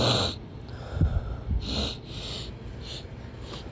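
A person breathing heavily close to the microphone: several short, hissy breaths, with a low thump about a second in.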